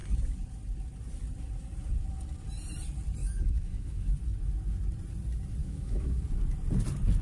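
Steady low rumble of road traffic on a wet street, with brief faint higher sounds about two and a half seconds in.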